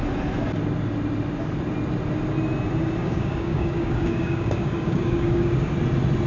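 Boeing 747-400's Pratt & Whitney PW4000 turbofans running at taxi power, heard inside the cabin: a steady hum with a faint high whine, the pitch edging up a little about two and a half seconds in. A single faint click near the end.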